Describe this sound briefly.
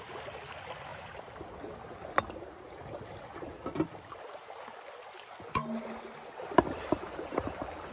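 A stream flowing steadily.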